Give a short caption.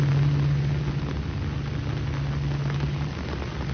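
Heavy rain falling steadily on a wet paved lane.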